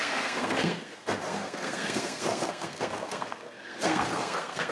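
Footsteps crunching and scuffing over a debris-strewn concrete floor, with irregular knocks and thuds.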